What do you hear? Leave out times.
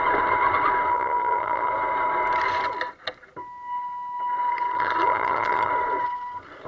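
Electric motor and gear train of an RC rock crawler whining under throttle.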